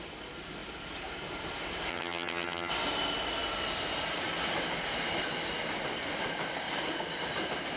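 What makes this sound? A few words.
freight train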